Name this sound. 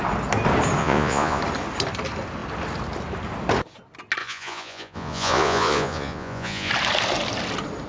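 pouring liquid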